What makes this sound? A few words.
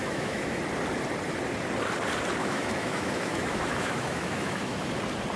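stream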